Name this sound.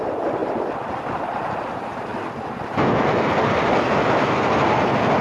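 wind noise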